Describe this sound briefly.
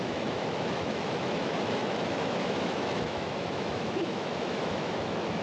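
Steady rush of water, an even noise that runs on without a break.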